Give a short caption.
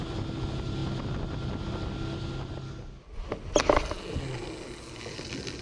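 Boat engine running steadily at cruising speed, with wind and the rush of the hull through the water.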